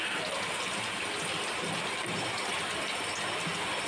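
Wet squelching of chicken pieces being mixed by hand through a thick yogurt-and-spice marinade in a steel bowl, with a couple of soft knocks about two seconds in.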